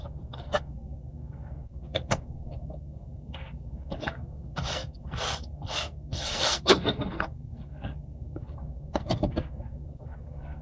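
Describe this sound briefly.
Cardboard jigsaw puzzle pieces being handled on a table: scattered light clicks and taps.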